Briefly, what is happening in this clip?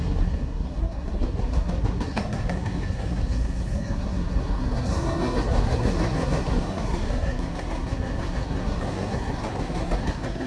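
A CSX freight train's diesel locomotive sounds its air horn.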